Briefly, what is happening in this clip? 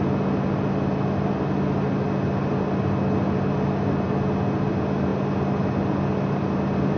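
Turboprop engine and propeller noise in the cockpit during cruise flight. A steady drone with several held hum tones over a constant rush of airflow, unchanging throughout.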